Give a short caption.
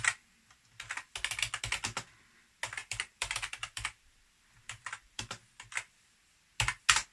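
Typing on a Logitech computer keyboard: bursts of key clicks separated by short pauses as a line of code is entered.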